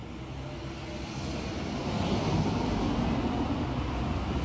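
Road traffic: car engines and tyre noise of vehicles driving close by, getting louder over the first couple of seconds and then holding steady.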